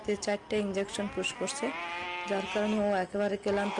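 Domestic cat yowling in distress while held down for an injection, with a long wavering cry in the middle.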